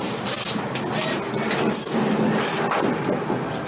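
Hobby servo motors whirring in short, high-pitched bursts, about five in four seconds, as they wind in and let out the strings that bend and straighten the cardboard hand's fingers.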